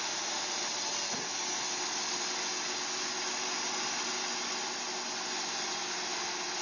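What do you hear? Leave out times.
Diesel engine of an Autocar WXLL garbage truck running steadily with several steady tones, while its Labrie Automizer side-loader arm holds a cart raised at the hopper.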